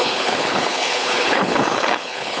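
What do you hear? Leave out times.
Freight train of empty coal hopper cars rolling past: steady noise of steel wheels on rail, with the clatter of the cars and thin steady ringing tones from the wheels over it.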